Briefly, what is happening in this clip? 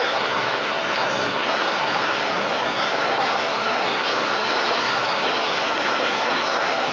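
Running water of a trickling stream, with one steady high tone held over it throughout: a Rife frequency tone. Faint short high chirps come and go above the water.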